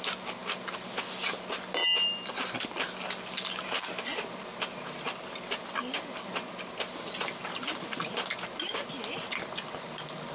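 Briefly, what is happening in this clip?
A person eating with chopsticks from a ceramic rice bowl: chewing and mouth sounds with scattered light clicks of the utensils.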